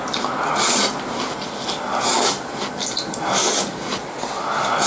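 A man breathing heavily through his nose while chewing, one short hissing breath about every second and a half, with faint small clicks of eating in between.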